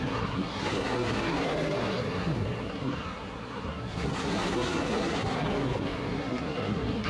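Small waves breaking and washing up a sandy beach, swelling and easing, with wind buffeting the microphone. A single sharp click near the end.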